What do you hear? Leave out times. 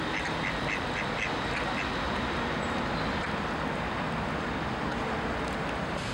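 Mallard ducks quacking now and then over a steady outdoor background noise.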